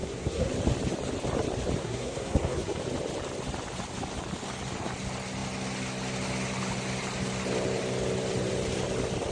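A small fishing boat's motor running steadily under way, a constant engine drone whose note becomes steadier and stronger about halfway through.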